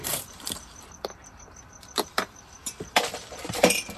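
Christmas decorations being handled in a plastic storage bin: a few light knocks and rustles as items are moved about, the loudest knock near the end.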